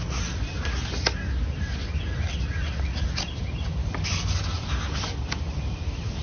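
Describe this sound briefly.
Paper pages of a hardcover Dingbats journal being turned and smoothed by hand, rustling and flapping a few times.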